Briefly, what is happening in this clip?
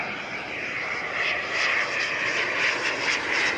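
Hawker Beechcraft 400A business jet on landing approach, its twin turbofan engines whining loudly as it passes low overhead.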